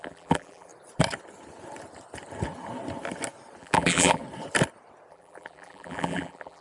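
Steady rush of river current close to the water, broken by a few sharp knocks and two short splashy bursts close to the microphone, the loudest a little past the middle: an angler wading and handling a fly rod.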